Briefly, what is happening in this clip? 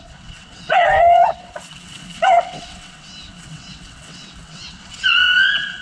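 Beagles baying on a rabbit's trail: about nine barks and longer held bawls at uneven intervals, some pitched higher than others.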